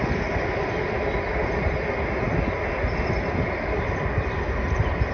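Steady low rolling rumble of a long container freight train's wagons running away into the distance, with short high chirps repeating about once a second over it.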